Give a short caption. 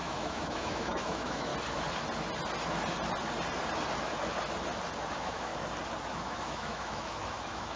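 OO gauge model trains running along the track.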